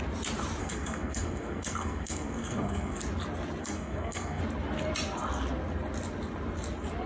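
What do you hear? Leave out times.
Close-up eating sounds: chewing with wet mouth noises, and grilled eggs being cracked against a wooden cutting board and peeled, a run of small sharp clicks and crackles from the shell.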